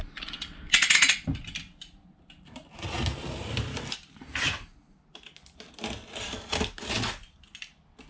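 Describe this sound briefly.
Metal hand tools clinking and clattering in irregular short bursts with pauses between them, with a few sharper knocks.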